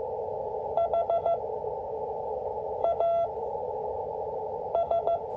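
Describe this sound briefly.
Slow 5 words-per-minute Morse code practice received on an Icom IC-718 HF transceiver in CW mode. Short and long beeps of a single steady tone come in spaced groups with pauses between them, over a constant hiss of band noise through the radio's narrow CW filter.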